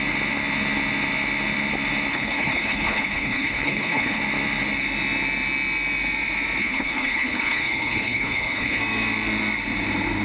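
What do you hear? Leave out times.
Race car engine and wind noise heard from inside the cabin of a stock-car-bodied land-speed car on a run, loud and steady.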